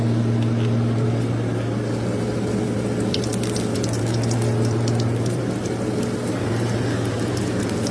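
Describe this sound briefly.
Chopped onions and tomatoes frying in hot oil in a large aluminium kadai.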